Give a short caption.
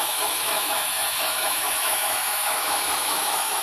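Märklin H0 BR 85 model locomotive, fitted with a five-pole motor and an ESU LokPilot 5 decoder, running on the layout out of sight.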